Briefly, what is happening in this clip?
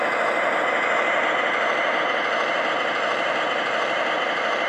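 The onboard sound system of an MTH O gauge ES44AC model locomotive playing a diesel engine idling. It is steady and continuous, with a high whine held over it.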